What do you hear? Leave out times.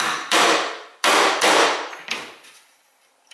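Steel hammer tapping a punch to drive the trigger pin out of a Glock 20SF pistol frame.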